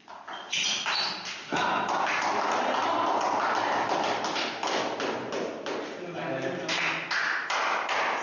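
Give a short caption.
Table tennis ball tapping off bats and table in a short rally.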